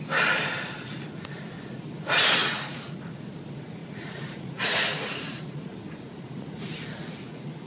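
A person breathing hard: four short, forceful breaths, one every two to three seconds, each starting sharply and fading within about half a second.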